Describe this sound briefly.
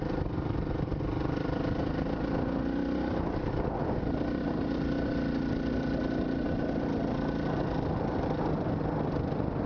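Dirt bike engine running under way.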